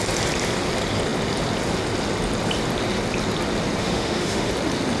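Maida papdi deep-frying in oil on a low flame: a steady, soft sizzle with a few faint pops.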